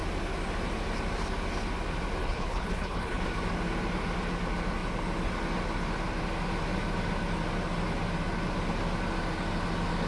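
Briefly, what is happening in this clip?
Heavy vehicle engine running steadily, a continuous low drone that holds even throughout.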